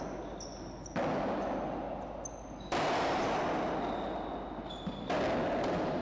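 Padel ball being struck back and forth in a rally, three sharp hits about two seconds apart. Each hit is followed by a long echo that dies away slowly in the enclosed court hall.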